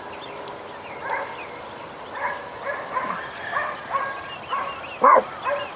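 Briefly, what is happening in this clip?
Short animal calls at irregular intervals.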